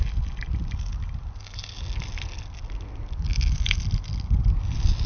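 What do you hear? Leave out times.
Hot browned butter poured from a copper pan onto a plate of sliced tomatoes, dripping and splashing with a soft hiss.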